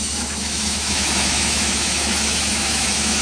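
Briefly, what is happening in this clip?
Christ Genius Vitesse automatic car wash running: water spray hissing.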